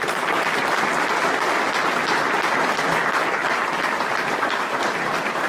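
Audience applauding, many hands clapping densely; it starts suddenly.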